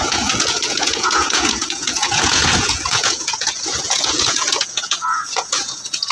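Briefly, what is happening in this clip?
Flock of young pigeons cooing and flapping their wings, with many sharp taps and scuffles as they crowd together.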